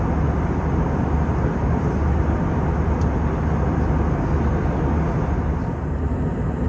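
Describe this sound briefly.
Steady drone of an Airbus A319's CFM56 engines and air noise heard inside the passenger cabin.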